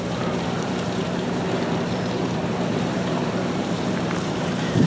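A steady low mechanical hum held at one pitch, like a motor or engine running continuously.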